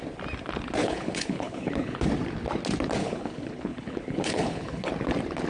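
Aerial fireworks going off in a rapid, irregular string of bangs and crackles, some near and loud, others distant.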